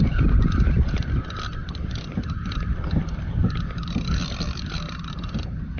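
Penn spinning reel being cranked under load, its gears whirring and clicking in a regular cycle of about one and a half swells a second, once per turn of the handle; the cranking stops about five and a half seconds in.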